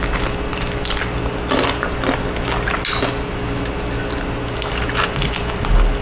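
A person biting and chewing garlic buttered shrimp: a scatter of short crunches and mouth clicks, the sharpest snap about two and a half seconds in.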